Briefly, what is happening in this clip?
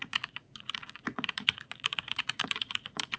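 Steady, fast typing on a PC Salamander mechanical keyboard with Krytox-lubed Gateron Giant switches, a PBT plate, GMK Shoko keycaps and no sound dampening.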